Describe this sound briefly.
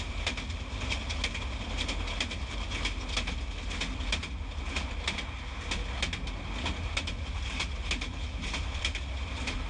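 Train wheels running on the rail at speed, heard close beside a railway car's bogie: a loud, steady, deep rumble with frequent sharp, irregular clicks and knocks from the running gear and track.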